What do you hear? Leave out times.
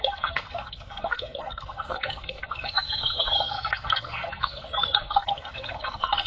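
Water splashing and dripping, a dense, even patter of small splashes with a few brief sharper bursts.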